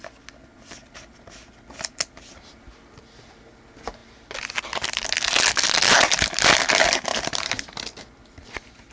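Trading cards handled with faint ticks, then a few seconds in a pack's wrapper is ripped open and crinkled for about three seconds.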